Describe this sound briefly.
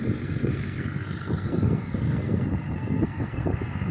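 Tractor engine running at a distance, nearly buried under wind rumbling and buffeting on the phone microphone.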